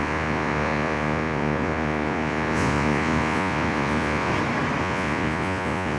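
Coach bus engine running, a steady noise that swells slightly about two and a half seconds in.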